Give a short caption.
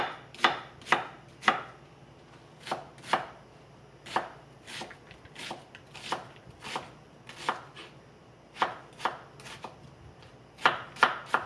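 Chef's knife chopping a yellow onion on a plastic cutting board.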